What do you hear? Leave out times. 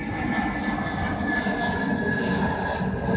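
Steady rushing engine roar with a faint high whine that slowly falls in pitch, like a distant aircraft passing over.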